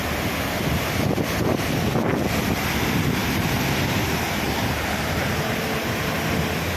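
Steady rush of muddy floodwater streaming across a road, with wind buffeting the microphone in brief gusts about one and two seconds in.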